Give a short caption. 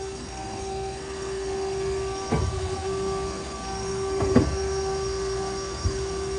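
Nakamura Tome WT100MMY CNC turning center running a cycle with no part being cut.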